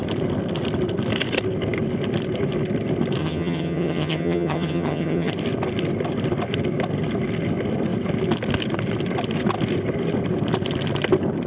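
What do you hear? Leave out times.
Mountain bike rolling fast down a dirt trail: a steady rumble of knobby tyres on the ground with wind on the microphone, and frequent clicks and rattles from the bike as it bounces over the trail's bumps, the rider coasting rather than pedalling.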